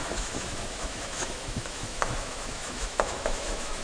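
Chalk writing on a blackboard: faint scratching with a few short, sharp taps as the chalk strikes the board.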